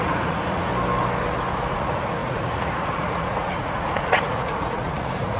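Piper Cherokee's single piston engine idling steadily on warm-up, propeller turning, with a single short click about four seconds in.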